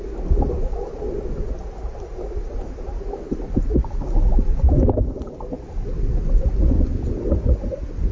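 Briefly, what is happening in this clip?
Muffled water sound recorded under the surface by a submerged camera: low rumbling and gurgling of moving seawater, with many small clicks and knocks scattered through it.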